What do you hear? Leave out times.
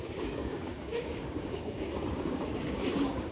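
Freight train cars rolling past close by, with steady wheel-on-rail noise.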